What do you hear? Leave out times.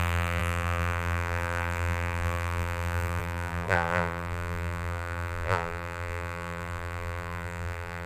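Cat 926E wheel loader's diesel engine running under load, its revs and a whine rising and falling as it works the dirt.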